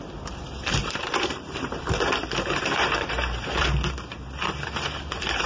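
Paper sewing-pattern pieces rustling and crinkling as they are lifted and pulled off cut fabric pieces, in short irregular bouts starting about a second in.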